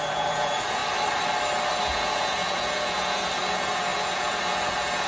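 Stand mixer motor running steadily, its wire whisk beating egg whites in a steel bowl. The meringue is close to stiff peaks.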